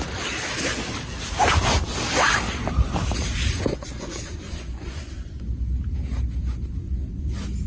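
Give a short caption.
Winter coat fabric rustling and scraping close to the microphone in a run of short, irregular strokes, as hands search the coat's pockets and zips for a knife.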